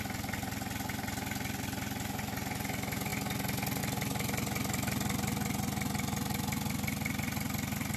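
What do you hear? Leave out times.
Isuzu C240 four-cylinder diesel engine running steadily on a test stand with its transmission attached.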